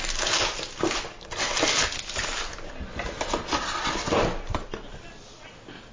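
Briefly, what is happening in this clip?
A cardboard trading-card hobby box being torn open and its foil-wrapped card packs crinkling and rustling as they are pulled out and stacked.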